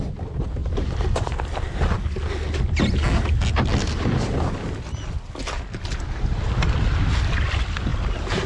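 Wind rumbling on the microphone over water splashing irregularly around a kayak at sea.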